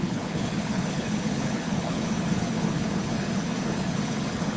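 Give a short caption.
Trenitalia ETR 425 'Jazz' electric multiple unit moving slowly at the station: a steady low hum from its traction and auxiliary equipment with thin, high, steady whining tones over it.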